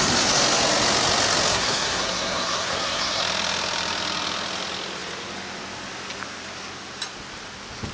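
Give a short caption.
Small sidewalk snow plow tractor passing close by, its engine running steadily while the blade pushes snow.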